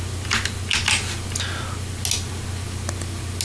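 Scattered sharp clicks of a computer mouse and keyboard as text is selected on screen, about half a dozen, the loudest two in quick succession just over half a second in, over a steady low hum.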